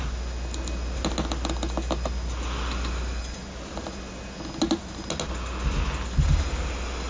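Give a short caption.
Small plastic miniature food pieces handled and set down on a tiny tray: faint clusters of light clicks and taps.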